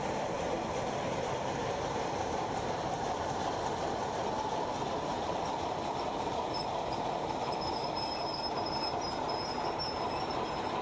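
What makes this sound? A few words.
diesel locomotive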